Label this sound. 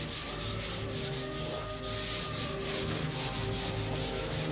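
whiteboard eraser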